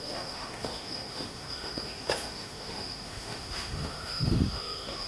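Insects chirring steadily in one high, even trill, with a sharp click about two seconds in and a low thump near the end.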